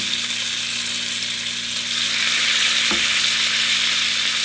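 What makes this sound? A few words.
frying bacon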